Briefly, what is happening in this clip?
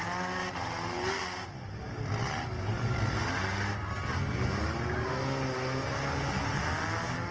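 Several compact four-cylinder car engines revving up and down at once as the cars ram each other in a demolition derby, with tyres spinning and a few sharp knocks from collisions.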